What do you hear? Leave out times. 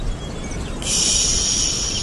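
Outdoor ambience dominated by insects.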